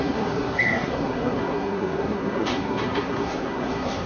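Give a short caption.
Dover hydraulic elevator car travelling with a steady hum.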